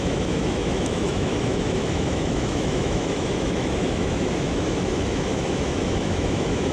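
Steady rushing of a rocky stream's water flowing over rapids.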